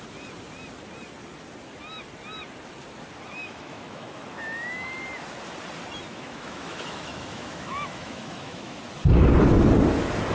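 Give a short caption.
Surf washing on a beach with birds chirping.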